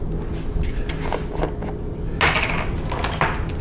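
Scattered light clicks and clatters of a set of plastic measuring spoons on a ring and a spice jar being handled, the loudest a brief rattle a little past halfway.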